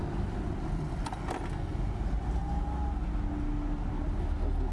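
Motorcycle on the move: engine and road noise under a steady low rumble, with a couple of short clicks about one and a half seconds in.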